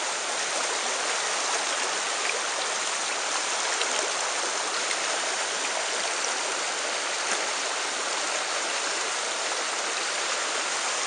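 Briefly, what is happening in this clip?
Shallow stream flowing over stones.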